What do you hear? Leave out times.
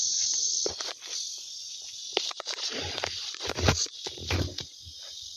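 A steady, high-pitched chorus of insects.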